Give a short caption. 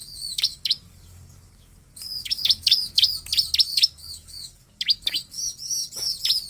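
Bar-winged prinia (ciblek) singing.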